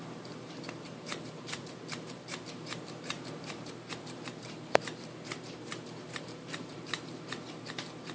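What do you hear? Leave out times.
Grooming shears snipping through a dog's head fur.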